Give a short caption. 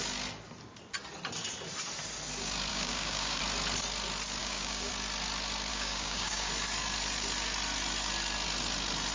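Doypack powder packing machine running.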